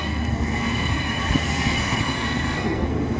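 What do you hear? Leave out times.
NI Railways diesel multiple unit running slowly into the platform, its wheels squealing on the curved track in several steady high tones, over a steady low rumble of train engines.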